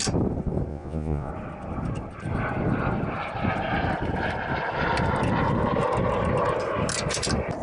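A distant engine drone that builds from about two and a half seconds in and holds, over a low rumble of wind. A few clicks and one loud sharp knock come near the end.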